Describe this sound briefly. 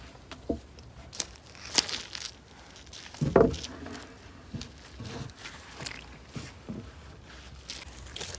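Handling sounds of log-wall building: clumps of moss torn and pressed into the gaps between stacked logs, with footsteps on bare earth and scattered knocks.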